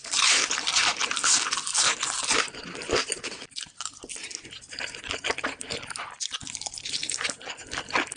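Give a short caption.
Close-miked eating of spicy instant noodles with cheese and corn: noodles slurped and chewed, with wet mouth sounds and crunchy bites.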